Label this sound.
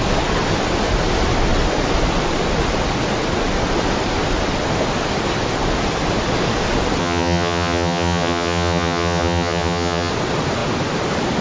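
waterfall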